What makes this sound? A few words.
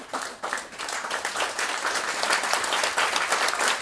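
audience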